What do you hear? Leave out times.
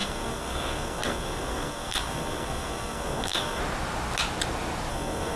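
Pressure flaking an Edwards chert arrowhead: about six sharp, separate clicks at irregular intervals as small flakes pop off the edge under a pointed pressure flaker.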